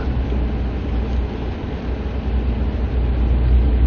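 Steady low rumble of a car's engine and road noise, heard from inside the cabin as the car moves slowly and turns.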